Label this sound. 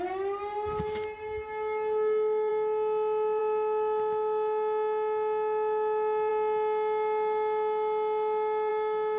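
siren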